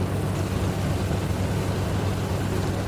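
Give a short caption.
Sauce and onions sizzling in a steel wok on the stove, an even hiss, with a steady low hum underneath.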